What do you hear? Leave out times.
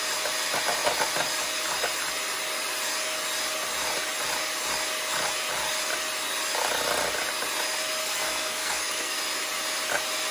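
Electric hand mixer running steadily, its beaters whipping instant coffee, sugar and hot water into foam in a ceramic bowl, with a steady motor hum and a few brief louder knocks.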